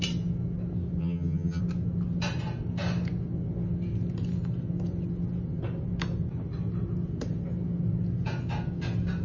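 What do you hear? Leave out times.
Knife filleting small fish on a plastic cutting board: scattered light clicks, taps and scrapes of the blade against the board and through the fish. Under it runs a steady low machine hum.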